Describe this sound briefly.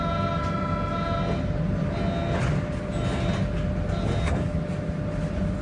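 Berlin U-Bahn train heard from inside the carriage while running between stations: a steady low rumble of wheels on rail with a constant hum.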